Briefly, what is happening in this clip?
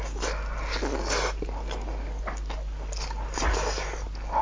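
Close-miked eating sounds: biting, chewing and tearing meat off a chicken bone by hand, with irregular wet clicks and smacks, over a steady low hum.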